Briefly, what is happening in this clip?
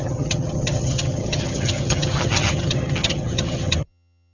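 Low, steady engine and road rumble inside a Dodge car's cabin as it rolls slowly.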